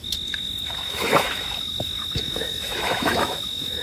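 Crickets trilling steadily at one high pitch, with a few faint, soft, short noises scattered in between.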